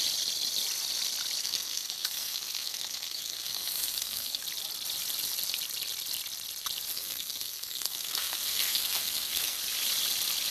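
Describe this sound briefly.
Peeled boiled duck eggs frying in hot oil in a steel karahi, with a loud, steady sizzling hiss.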